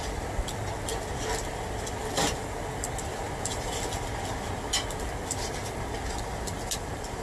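Small wood fire burning in a folding hobo stove: a steady low rush with scattered sharp crackles and pops at irregular intervals.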